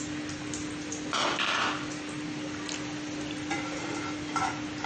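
Chopped dates frying in a little ghee in a pan while a spoon stirs and scrapes against the pan, with a louder burst of noise about one and a half seconds in and a few light clinks after.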